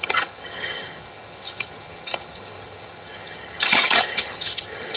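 Mostly quiet handling with a few faint clicks. Near the end comes a short, crisp crunch of card or paper being cut, then a smaller one.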